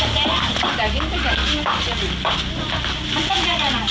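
Scattered light clicks and crinkling of plastic bags and palm-leaf offerings being handled, with faint voices in the background.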